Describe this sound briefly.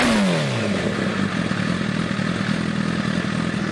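2013 Honda CBR1000RR Fireblade's inline-four engine through a Yoshimura R77 carbon-fibre exhaust.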